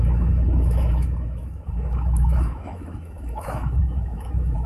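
Steady rush of a swollen, fast-flowing muddy river, overlaid by a heavy, gusting rumble of wind on the microphone that drops away briefly about two and three seconds in.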